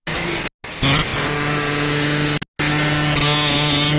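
A steady, droning pitched sound, chopped by abrupt cuts to dead silence three times: at the start, just before a second in, and about two and a half seconds in.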